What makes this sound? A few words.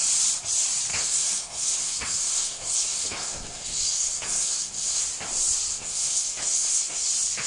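pole sander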